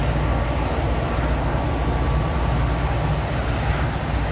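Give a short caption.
Diesel engine of a Metra F40PH locomotive running under load as the commuter train departs, a steady low rumble with the noise of the moving train.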